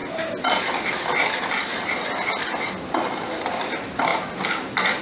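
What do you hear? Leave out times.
Wire balloon whisk stirring a dry mix of flour, semolina and sugar in a ceramic bowl: a steady scratchy swishing.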